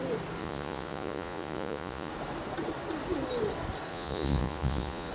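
Domestic pigeons cooing faintly, a series of short, low, falling coos. Thin high chirps from small birds sound above them.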